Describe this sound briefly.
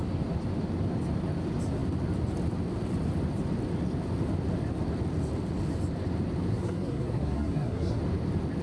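Steady cabin noise of an Airbus A320 in flight, heard from inside the cabin: a loud, even roar of engines and airflow, heaviest in the low end.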